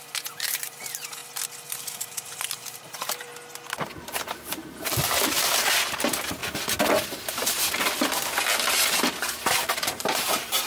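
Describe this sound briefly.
Cardboard box being unpacked: scissors cutting the packing tape and cardboard and paper being handled with scrapes and knocks.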